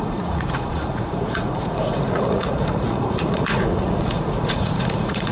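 Light handling of paper notebook inserts: soft rustling with scattered small clicks and taps, the sharpest tick about three and a half seconds in, over a faint steady low hum.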